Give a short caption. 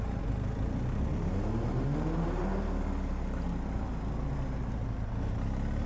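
BMW GS motorcycle's boxer-twin engine riding through city traffic, its pitch rising and falling several times as it accelerates and eases off.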